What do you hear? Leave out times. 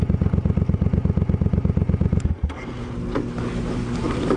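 Suzuki Boulevard C50's 805 cc V-twin idling with an even, rapid run of exhaust pulses.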